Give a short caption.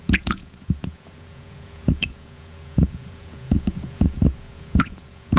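Water dripping and plopping: about twenty irregular drops, some with a short ringing plink, over a faint steady hum.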